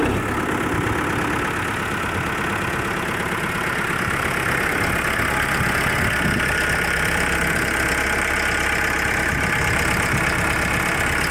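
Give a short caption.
Kubota M108S tractor's diesel engine being started.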